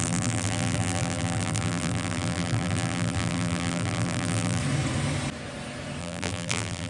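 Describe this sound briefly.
NY strip steaks sizzling in hot fat with garlic cloves in a stainless steel skillet, being basted and turned with tongs, over a steady low hum.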